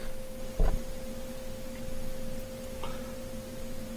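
A steady hum made of two constant pitched tones, one low and one higher, with a single light knock about half a second in.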